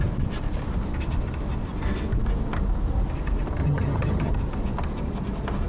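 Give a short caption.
Steady low rumbling background noise on a lecture microphone, with scattered light clicks and taps while notes are being handwritten on screen.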